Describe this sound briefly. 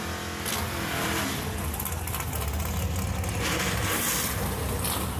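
Two drag-racing cars launching off the starting line and accelerating hard down the strip.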